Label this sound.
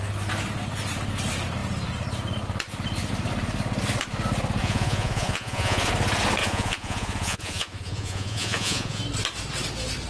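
knife handle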